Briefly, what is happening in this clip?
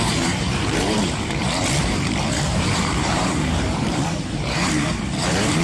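A pack of motocross bikes racing over jumps, many engines revving and changing pitch at once.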